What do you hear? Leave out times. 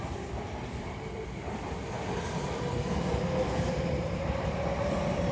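Tokyo Metro 10000 series electric train accelerating away from a standstill. Its Mitsubishi IGBT-VVVF inverter gives a whine in several tones that climb steadily in pitch, under running noise from the wheels and rails that grows louder as the cars pass.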